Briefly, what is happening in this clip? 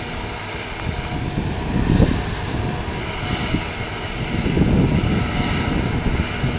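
Steady drone of silage-harvest machinery, a forage harvester and tractors running, with strong wind gusts buffeting the microphone in repeated low rumbling surges.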